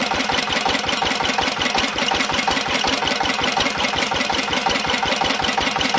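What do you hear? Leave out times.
Vintage hit-and-miss stationary gas engine with twin spoked flywheels running steadily, a fast, even mechanical clatter.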